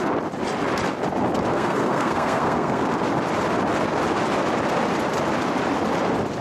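Wind buffeting the camcorder microphone, a steady rush of noise, with a brief high voice near the end.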